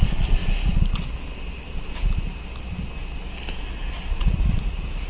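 Low rubbing and handling noise from hands working a small diecast toy-car chassis and its wheels, with a few faint clicks.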